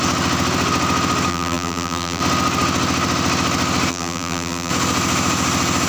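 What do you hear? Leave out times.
Small single-cylinder engine of a plastering machine running steadily at an even speed.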